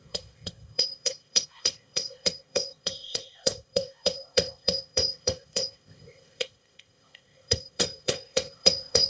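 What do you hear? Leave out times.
Light hammer taps on a steel link fitting inside a sewing machine's mechanism, driving it gently onto its shaft.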